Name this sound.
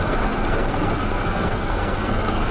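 truck engine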